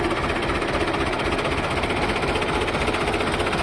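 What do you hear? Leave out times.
Fiat 640 tractor's diesel engine idling steadily.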